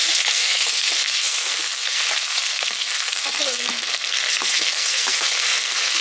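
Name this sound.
frying oil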